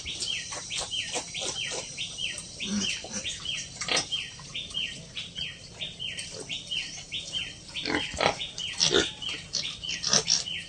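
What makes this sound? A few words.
pig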